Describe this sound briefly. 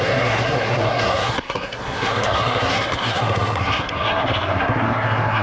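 Motorcycle engine running steadily while being ridden, under a constant rush of wind and road noise.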